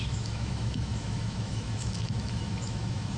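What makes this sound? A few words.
PA hum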